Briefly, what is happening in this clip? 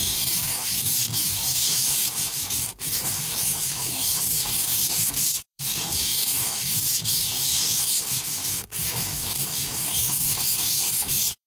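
Pen scratching continuously across paper as lines are drawn, broken by four short silent gaps.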